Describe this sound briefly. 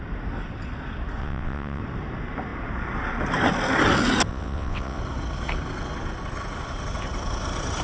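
1/10-scale RC crawler trucks driving off-road: their brushed 540 electric motors and geared drivetrains running under load, with tyre and ground noise. The sound changes abruptly several times, at cuts between clips.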